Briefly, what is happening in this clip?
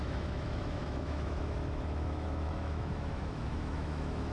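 Yamaha motorcycle engine running steadily while riding, with wind and road noise on the microphone.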